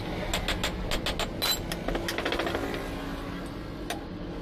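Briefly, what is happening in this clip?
Scattered sharp metal clinks and knocks of hand tools on a KTM Duke shock absorber clamped in a steel bench vise and on the metal bench, over a steady background hum.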